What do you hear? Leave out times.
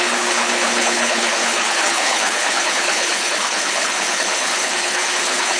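Motor-driven spinning rotor rig running steadily, a dense whirring rattle from the rotors and metal frame.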